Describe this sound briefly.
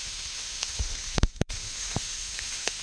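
Meat sizzling in butter in a frying pan over a campfire, as a steady hiss with scattered sharp pops and crackles.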